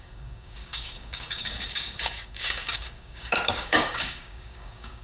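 Metal spoon clinking and scraping against a container and plate as salsa is spooned onto a quesadilla wedge, with a quick cluster of sharp clinks about three and a half seconds in.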